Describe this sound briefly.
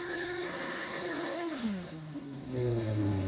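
Turbocharged Suzuki Hayabusa inline-four on an engine dyno making a full-power pull.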